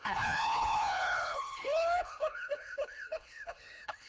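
A person's long, high-pitched cry that slowly falls in pitch, followed by rapid high-pitched cackling laughter, about five bursts a second.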